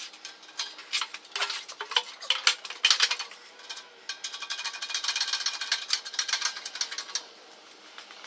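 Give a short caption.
Metal clicks, knocks and rattles of a steel pallet jack being shifted and set up in a hydraulic shop press.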